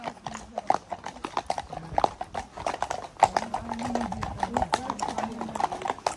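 Several horses' hooves clip-clopping on a tarmac road at a walk: an irregular, overlapping patter of hoof strikes.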